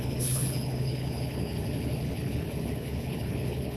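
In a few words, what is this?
truck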